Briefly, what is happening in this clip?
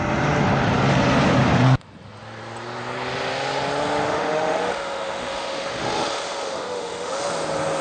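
Off-road race car's engine revving and accelerating hard on a dirt course, its pitch rising and falling through the gears.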